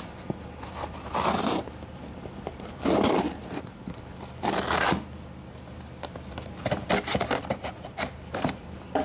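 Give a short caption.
Cardboard box being opened with scissors and by hand: tape tearing, cardboard scraping and flaps pulled in irregular bursts.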